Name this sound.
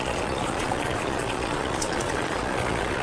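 stream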